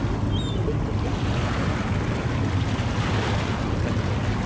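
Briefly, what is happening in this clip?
Outdoor waterside noise: wind on the microphone and water washing, rising in slow swells, over a steady low rumble.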